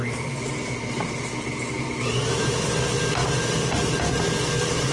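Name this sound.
stand mixer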